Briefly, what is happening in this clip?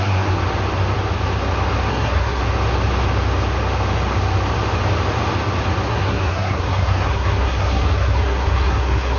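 Diesel railcar engines running at a station.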